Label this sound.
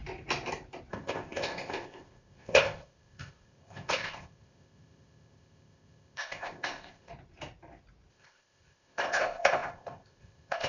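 plastic toy parts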